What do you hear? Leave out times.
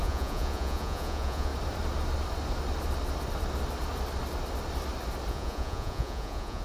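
Renault Clio 1.9 diesel running at speed on a race run, heard from inside the cabin: a steady, heavy low rumble with road and wind noise.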